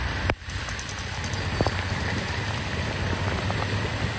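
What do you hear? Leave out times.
Heavy monsoon rain pouring steadily over a flooded street, with auto-rickshaws driving and splashing through the floodwater and wind rumbling on the microphone.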